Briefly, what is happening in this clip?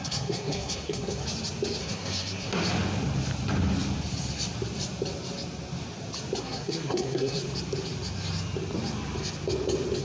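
Marker pen writing on a whiteboard: a continuous run of short strokes with faint squeaks, and a few louder taps of the pen on the board.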